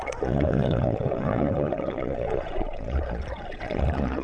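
Pool water bubbling and churning, heard from underwater: muffled and low, with a couple of dull thumps in the second half.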